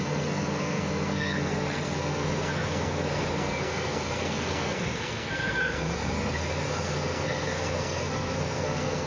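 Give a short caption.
Shantui SD16E crawler bulldozer's diesel engine running steadily under load as it pushes soil.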